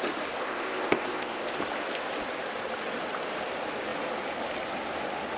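River water rushing steadily past, with a single light knock about half a second in.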